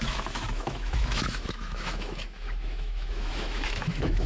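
Someone climbing into a parked tractor's cab: irregular boot knocks and scuffs on the metal steps and cab floor, with clothing rustle and a heavier thump near the end.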